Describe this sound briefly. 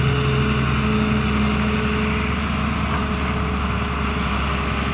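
Doosan DX140W wheeled excavator's diesel engine running steadily under hydraulic load as it digs soil and lifts the bucket, the engine note swelling and easing with the work.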